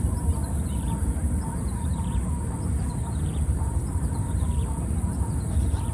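Outdoor ambience: faint, repeated bird or fowl calls over a steady low rumble and a constant high-pitched hiss.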